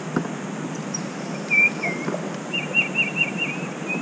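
A songbird singing: a single slurred note, then a quick run of about six looping notes, over a faint steady background hiss.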